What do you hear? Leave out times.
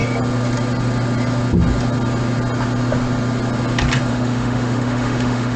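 Steady low electrical hum, with a few soft clicks and knocks scattered through it.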